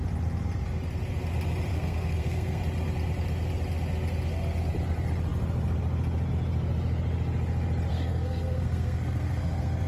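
Abra water taxi's inboard diesel engine running at a steady pace, a loud, even low drone.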